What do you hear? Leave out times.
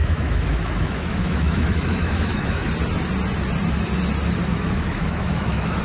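Vehicles driving slowly through floodwater: a steady low rumble with water swishing around the tyres.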